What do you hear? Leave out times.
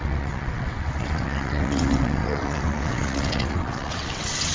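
Water trickling and splashing from a small plastic toy watering can onto soil, with sloshing as it is dipped in a tub of water, over a steady low rumble.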